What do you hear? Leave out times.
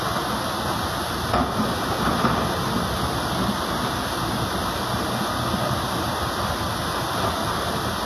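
Steady rush of river water pouring over a log crossing, with the diesel engine of a Komatsu excavator running as it wades through the river.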